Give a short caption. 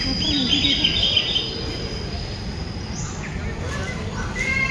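Outdoor wildlife ambience.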